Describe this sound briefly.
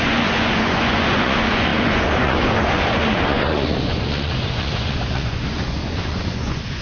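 1998 Sea-Doo GSX jet ski's two-stroke engine pulling hard.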